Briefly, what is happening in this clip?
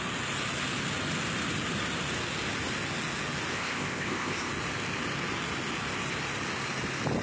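Motorcycle engine running steadily as the bike rides through floodwater, with the rush of water splashing off the front wheel.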